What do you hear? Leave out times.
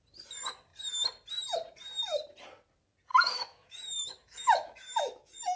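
A dog whining and whimpering in short, repeated cries, many falling in pitch, coming in clusters with brief pauses between them.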